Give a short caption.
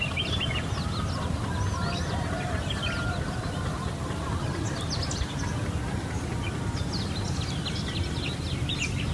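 Wild birds chirping and calling from the hillside scrub: many short high chirps and a few whistles throughout.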